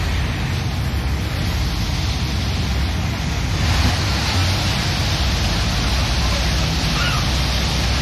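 Thames Clipper passenger boat under way: a steady low engine drone under a rush of water and wind, which gets louder about three and a half seconds in.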